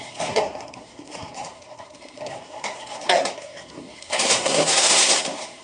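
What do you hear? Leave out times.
Plastic and metal parts of a lab incubator being handled and pulled apart during dismantling: irregular scraping, rustling and clattering.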